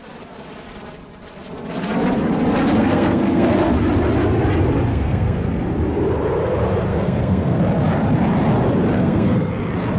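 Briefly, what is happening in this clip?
Saab Gripen E fighter jet's turbofan engine during a display flyby.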